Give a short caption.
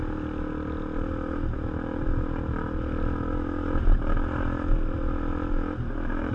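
Enduro motorcycle engine running while riding, its pitch rising and falling with the throttle.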